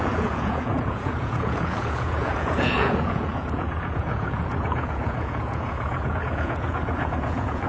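Boat's outboard motor running steadily, a low hum under an even hiss of wind and water, with a brief louder rush about two and a half seconds in.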